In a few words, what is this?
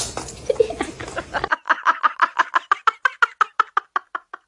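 clicks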